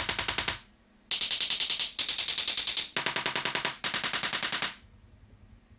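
Needle-impulse (Dirac) test clicks played through a car audio system's speakers for an automatic time-delay measurement: five bursts of rapid, evenly spaced clicks, about ten a second, each burst just under a second long with short pauses between, as the channels are measured in turn.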